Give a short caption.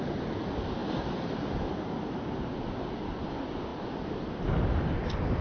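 Gulf surf breaking and washing up a sandy beach, with wind buffeting the microphone.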